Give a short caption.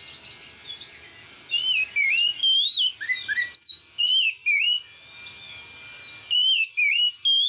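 Oriental magpie-robin (kacer) singing.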